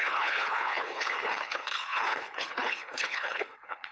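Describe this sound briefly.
Close-miked crunching and chewing of frozen shaved ice coated in milk powder: dense crackly crunches in clumps.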